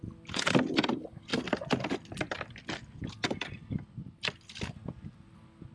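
A small northern pike thrashing on the plastic deck of a kayak: a quick, irregular run of slaps and knocks that dies away about four and a half seconds in.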